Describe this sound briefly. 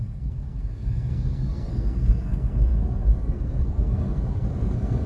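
Inside the cabin of a 2018 BMW i3 accelerating hard from a standstill.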